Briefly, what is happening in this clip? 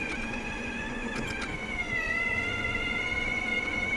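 CYC Photon Gen 2 mid-drive e-bike motor whining under full 2 kW throttle, hard loaded on a steep climb.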